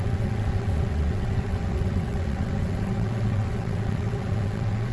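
Steady mechanical hum with a few constant low tones, from running machinery.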